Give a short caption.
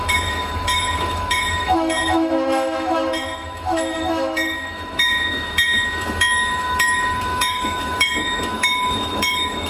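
Diesel locomotives rolling slowly past with their engines rumbling and a bell ringing steadily throughout.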